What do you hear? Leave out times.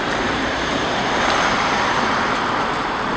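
Road traffic noise.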